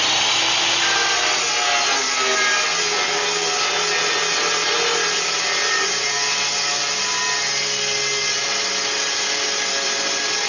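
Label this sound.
chop saw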